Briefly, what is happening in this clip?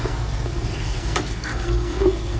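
Chickpeas and paneer cubes frying in masala in a steel kadhai, a steady low sizzle, stirred with a spatula that clicks against the pan a few times.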